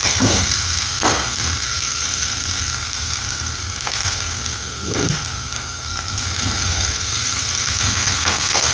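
Food sizzling steadily in hot oil in a frying pan while a wooden spatula stirs it, with a few sharp clicks of the spatula against the pan.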